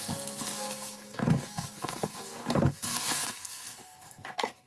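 Bubble wrap rustling as it is pulled away, then two cardboard product boxes set down on a table with a thud each, about one and a half seconds in and just under three seconds in, followed by a few lighter knocks as things are handled.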